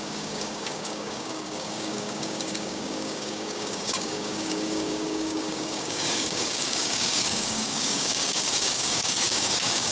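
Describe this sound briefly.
Ribeye steak sizzling on a grill over oak embers, with scattered sharp pops and crackles.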